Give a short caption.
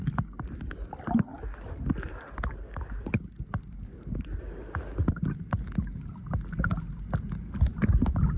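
Water heard through an underwater camera: a muffled low rumble with many scattered clicks and crackles.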